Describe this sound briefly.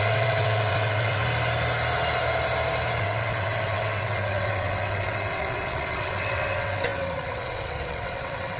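John Deere 8335RT crawler tractor's six-cylinder diesel engine running steadily under load as it pulls a tillage implement through the soil.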